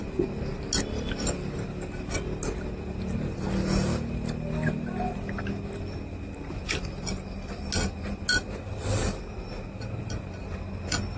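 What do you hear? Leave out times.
Scattered sharp clinks and taps of a steel spoon and glassware on a plate and table.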